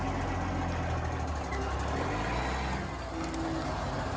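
Heavy-duty tow truck's diesel engine running with a deep, steady sound.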